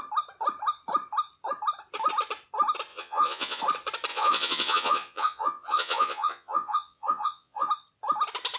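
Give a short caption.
White-breasted waterhens calling.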